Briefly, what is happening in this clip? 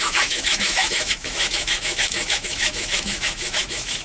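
Hacksaw blade cutting through a PVC water pipe in quick back-and-forth strokes.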